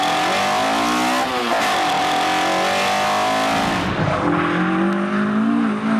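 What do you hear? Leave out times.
Toyota AE86 engine revving hard, its pitch climbing and dropping again and again.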